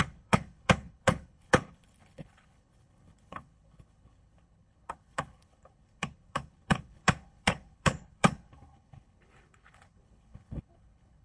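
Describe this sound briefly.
Wood being struck over and over by a hand tool.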